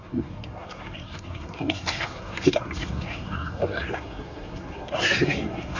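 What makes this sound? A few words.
water splashing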